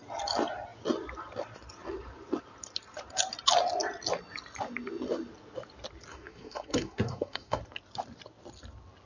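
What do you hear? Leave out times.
A person eating.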